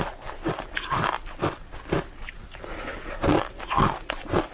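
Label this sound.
ice chewing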